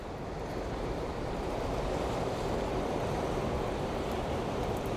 Après une averse. à l'abri d'un rocher en face de la mer.
After a downpour. sheltered from a rock in front of the sea.
April 2019.